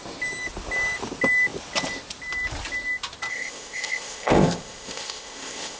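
A Toyota Alphard minivan's warning chime beeping about twice a second while its front door stands open, stopping a little after three and a half seconds in, followed by the door slamming shut with a single loud thunk.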